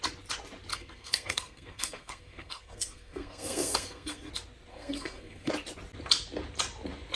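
Close-miked eating sounds: wet chewing and lip smacking with many short clicks, and a longer slurp about three and a half seconds in.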